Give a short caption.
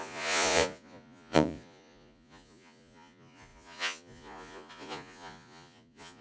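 Unpacking a camping cookware mess kit.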